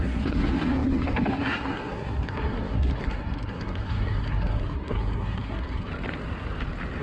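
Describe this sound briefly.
Hardtail mountain bike rolling over a dirt and gravel path: tyres crunching, the bike rattling over bumps, and wind on the microphone.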